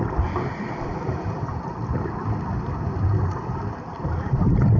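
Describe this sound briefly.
Scuba regulator breathing heard underwater.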